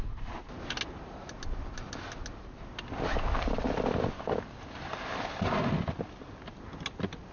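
Rustling and shuffling of clothing and gear on a foam sleeping mat and snow, with scattered small clicks and two longer swells of rustling about halfway through. A low wind rumble runs underneath.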